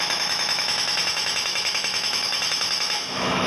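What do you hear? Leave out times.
Jackhammer-type rock drill hammering into granite in a fast, steady rapid-fire pounding.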